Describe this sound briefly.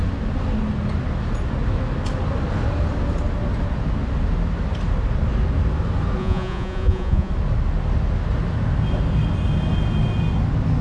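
Passing road traffic makes a steady low rumble, with short vehicle horn toots.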